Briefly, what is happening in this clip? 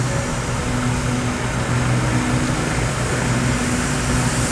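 Bell 429 twin-turbine helicopter running on the ground, its turbine whine rising slowly in pitch and growing louder as it powers up for takeoff, over a steady low rotor drone.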